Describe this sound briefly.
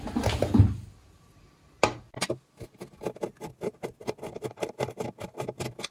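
Screwdriver unscrewing the oil drain screw in the bottom of an industrial sewing machine's oil pan.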